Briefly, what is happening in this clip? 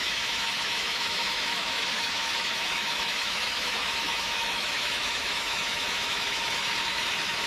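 Sawmill band saw ripping lengthwise through a teak log, the blade running steadily in the wood. The sound is an even, unbroken hiss with a thin steady whine under it.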